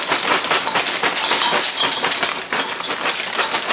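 Nacho cheese Doritos tortilla chips pouring out of the bag into a large stainless steel bowl of lettuce and shredded cheese: a dense, steady clatter of many small clicks.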